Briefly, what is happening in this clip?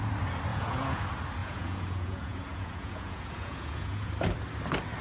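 Mazda CX-7's 2.3-litre turbocharged four-cylinder idling with a steady low hum.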